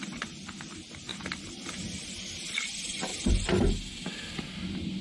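Small metal clicks as a valve core is worked out of a Schrader valve soldered into a pressurised aerosol can, over a faint steady hiss. A short, loud rush of air about three and a half seconds in marks the pressure being let out of the can.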